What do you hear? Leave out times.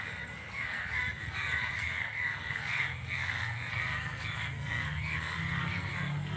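Crow calls: harsh caws repeated again and again.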